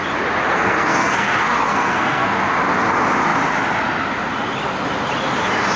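Road traffic on a wide street: cars passing close by as a steady rush of tyre and engine noise, a little louder about half a second in, cutting off suddenly near the end.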